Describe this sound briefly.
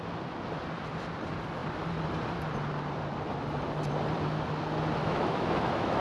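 In-car sound of a Classic Clubmans racing car at speed: heavy wind rush over the camera with the engine note underneath.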